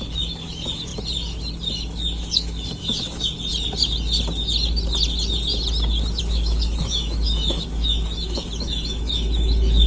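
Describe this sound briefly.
Newly hatched chicks peeping high and rapidly, almost without pause.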